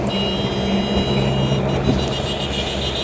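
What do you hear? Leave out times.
A vehicle's engine running and its tyres rolling on a sand track, a steady low hum with road noise, from the camera car driving alongside the racing camels.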